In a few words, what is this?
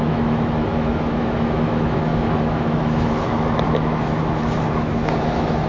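motor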